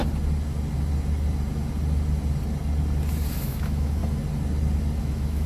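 A 2019 Suzuki Mehran's small three-cylinder petrol engine idling steadily, heard from inside the cabin as a low hum.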